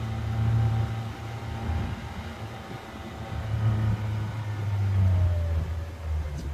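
Outboard motor of a crabbing skiff running steadily under way, its pitch wavering a little and stepping up near the end.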